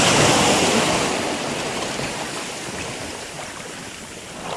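Small waves washing over a pebble shore at the water's edge, a hiss that is loudest at the start and fades away over about four seconds.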